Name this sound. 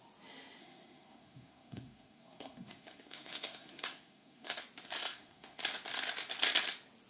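Rubik's cube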